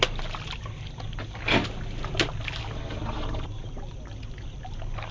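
Asian elephant's trunk and feet squelching and sloshing in a wet mud pit, with a few sharp wet slaps, the loudest about one and a half seconds in.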